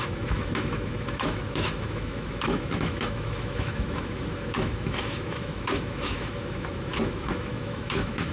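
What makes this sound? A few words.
slime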